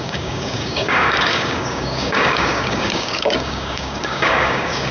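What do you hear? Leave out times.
Small birch-twig kindling fire catching in a steel fire pit, with scattered sharp crackles and pops.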